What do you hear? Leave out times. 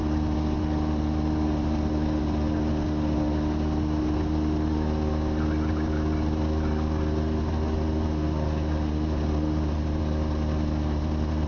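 Light aircraft's piston engine and propeller droning steadily at constant power in level flight.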